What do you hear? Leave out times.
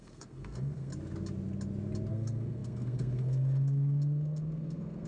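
Audi A6 4.2's V8 with its mufflers deleted, heard from inside the cabin, pulling away with a rising note.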